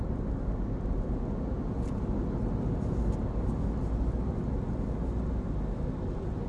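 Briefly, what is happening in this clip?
Steady road and engine noise inside the cabin of a third-generation Honda CR-V cruising at highway speed: a continuous low tyre and engine drone.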